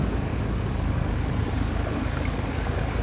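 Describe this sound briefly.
Steady rushing noise of a car driving through heavy rain, heard from inside the car: hiss of rain and wet road over a low rumble.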